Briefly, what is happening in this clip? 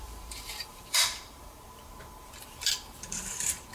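Small handling noises of a disassembled folding smartphone and its loose parts: light rubbing and scraping with two sharp clicks.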